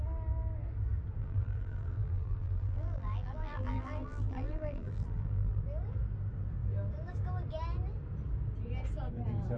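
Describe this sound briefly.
Steady low rumble inside an enclosed Ferris wheel gondola as it lifts away from the platform and climbs, with voices chatting at intervals.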